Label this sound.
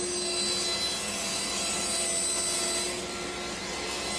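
power tool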